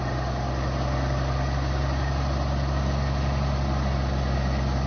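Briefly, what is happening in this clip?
Vehicle engine running steadily at a low, even pitch.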